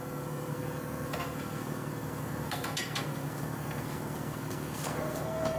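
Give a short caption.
Tyre-changing machine at work.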